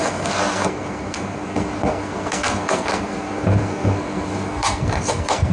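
Toy packaging being opened: a cardboard box rustling, then a series of sharp clicks and crackles as the stiff clear-plastic tray is handled and the toy monkey is pulled out of it.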